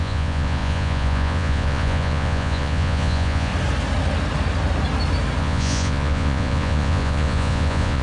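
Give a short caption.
Shantui crawler bulldozer's diesel engine running steadily under load while it pushes dirt, with a few short clicks and knocks over the rumble.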